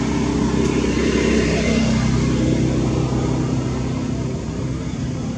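A motor vehicle's engine running as it passes by: it grows louder to about two seconds in, then fades away.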